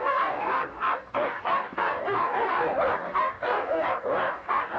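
German Shepherd snarling and barking in quick, repeated short calls as it attacks a man.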